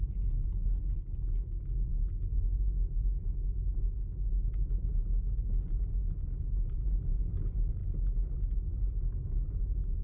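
A car driving on a rough dirt road, heard from inside the cabin: a steady low rumble of tyres and road noise, with faint scattered ticks.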